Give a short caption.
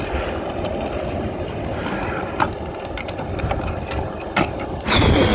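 Stunt scooter wheels rolling steadily over rough asphalt with a few light clicks.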